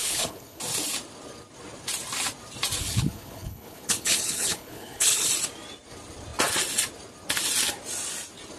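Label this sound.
angle grinder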